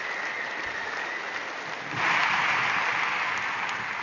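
Large audience applauding, swelling louder about two seconds in.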